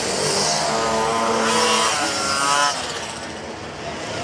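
Pocket bike (mini moto) engines running on the race track, one climbing in pitch to a high whine as a bike accelerates, then falling away about three seconds in.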